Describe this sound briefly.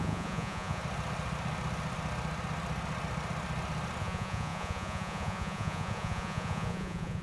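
Portable gasoline generators running together, two open-frame conventional units and an inverter, in a steady engine drone.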